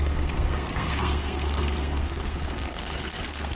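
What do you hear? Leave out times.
A consommé-dipped corn tortilla frying in hot oil in a skillet, sizzling steadily as more sauce is spooned on.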